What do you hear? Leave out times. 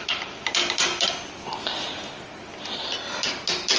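Steel combination spanner clinking against a nut and metal fittings as it is worked round, sharp metal clinks in small groups of two or three, with handling rustle between.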